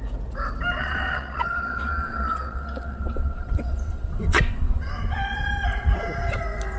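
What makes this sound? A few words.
rooster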